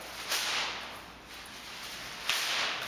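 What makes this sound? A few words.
microphone handling noise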